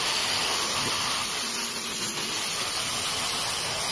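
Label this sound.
angle grinder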